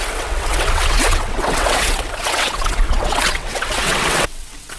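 Shallow seawater splashing and swishing as a person wades through it, in repeated surges; it cuts off suddenly near the end.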